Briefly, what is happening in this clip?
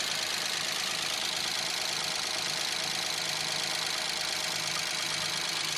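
Nissan VG33E V6 idling steadily with its right-side valve cover off, the exposed rocker arms and valvetrain giving a fast, even mechanical chatter. The hydraulic lifters have just been cleaned, and only a light tick remains on this bank.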